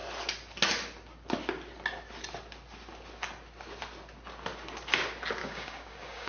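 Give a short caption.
Cardboard shipping box opened by hand and its packing handled: cardboard flaps, a foam sheet and bubble-wrapped circuit boards rustling and crinkling in irregular spurts, with occasional sharp knocks on a wooden bench.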